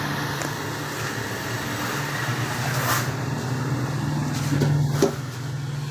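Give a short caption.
A motor vehicle's engine running close by.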